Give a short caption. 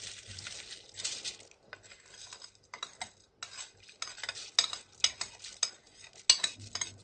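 Wheat grains are poured from a plastic bowl into a large metal pot of simmering broth.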